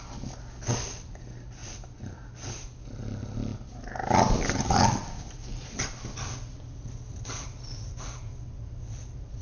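English bulldog making playful vocal noises while wriggling on a leather couch: short noisy sounds about once a second, with a louder, longer stretch about four to five seconds in.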